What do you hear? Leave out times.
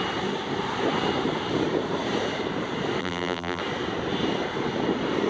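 Airbus A330-300 freighter's twin jet engines running at taxi power as it rolls onto the runway: a steady rushing roar with thin, high steady whine tones over it.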